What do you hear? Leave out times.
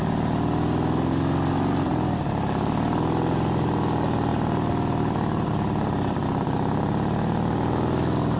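Dnepr MT-11 sidecar motorcycle's flat-twin (boxer) engine running under way, heard from the sidecar.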